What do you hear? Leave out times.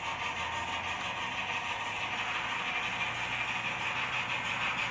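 Loksound 5 sound decoder in an HO-scale SAR GMAM Garratt model, playing steam exhaust chuffs through the model's small speakers as it runs along, in a quick, steady rhythm.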